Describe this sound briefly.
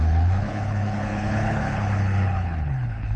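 A small open classic car's engine pulling hard on a steep grassy trials climb.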